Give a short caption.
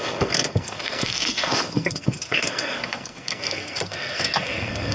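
Car keys jangling, with irregular knocks and clicks as someone settles into the driver's seat.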